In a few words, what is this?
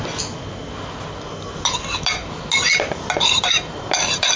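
spoon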